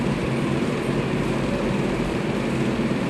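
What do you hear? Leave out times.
Steady low mechanical hum of background room noise, even throughout.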